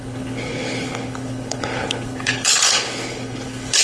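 Handling clatter of a magneto-optical disc cartridge being taken apart: small clicks, then two louder rattling clatters, about two and a half seconds in and just before the end, as the disc is worked out of its plastic caddy. A low steady hum runs underneath.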